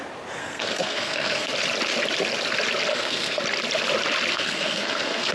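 Footsteps pushing through dry grass and brush: steady rustling and crackling of stalks and twigs, with a sharper crack about a second in and another near the end.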